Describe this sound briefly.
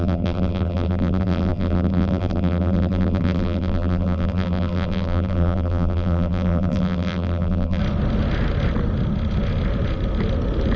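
Steady wind rush over the microphone and tyre and road noise from a moving bicycle, with light clicks and rattles from the bike.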